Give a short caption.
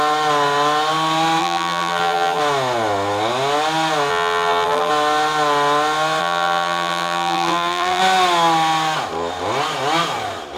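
Gas chainsaw's two-stroke engine cutting through a thick tree limb at full throttle, its pitch sagging and recovering several times as the chain bogs in the wood.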